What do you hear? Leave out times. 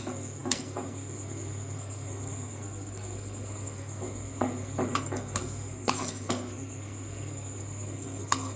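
A metal spoon knocking and scraping against a bowl in scattered clicks as pieces of fried poori are tossed through a thick gravy, over a steady high whine and a low hum.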